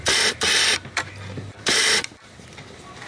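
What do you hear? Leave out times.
Camcorder lens motor whirring in short bursts as the lens zooms and hunts for focus.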